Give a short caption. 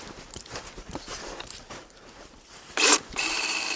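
DeWalt battery-powered chainsaw with a fresh chain cutting through a maple trunk in three runs.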